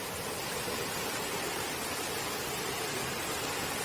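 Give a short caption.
Waterfall rushing: a steady, even noise of falling water.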